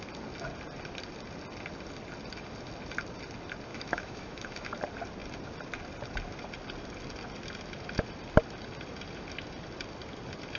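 Underwater ambience over a rocky reef: a faint steady hiss with scattered crackling clicks, and two louder sharp clicks about eight seconds in.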